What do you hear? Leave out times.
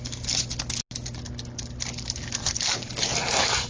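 Foil trading-card pack wrapper crinkling as it is torn open and the cards are handled.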